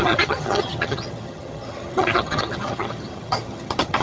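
Short squeaks of hands rubbing and sliding on the plastic body of a large Bison rotomolded cooler as it is handled. The squeaks come in two clusters, in the first second and again about two seconds in, with a sharp click near the end.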